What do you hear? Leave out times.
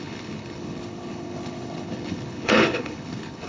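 A handful of sharp clicks and knocks from handling a small circuit board and the plastic holders it sits in, as it is taken off them.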